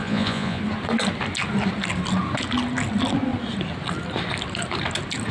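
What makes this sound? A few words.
clicks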